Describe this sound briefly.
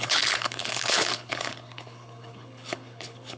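A foil trading card pack being torn open and crinkled in the hands.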